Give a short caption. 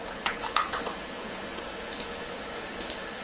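Computer keyboard keystrokes and mouse clicks, irregular single clicks and a few short clusters, over a steady background hiss.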